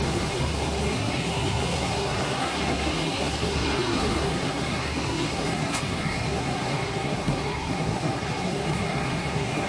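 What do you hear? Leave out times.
Airbus A320-232 jet's IAE V2500 turbofan engines running steadily as the airliner moves along the runway: a constant engine noise with a steady high whine.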